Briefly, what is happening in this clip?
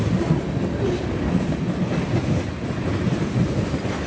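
Freight train's covered hoppers and tank cars rolling past close by. The steady noise of the wheels on the rails carries a clickety-clack of wheels over the rail joints.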